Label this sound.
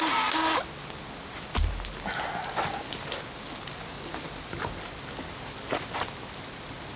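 PEX expander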